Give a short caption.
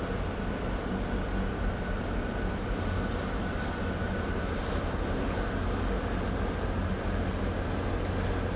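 Deep diesel engine drone of harbour craft running steadily and growing louder.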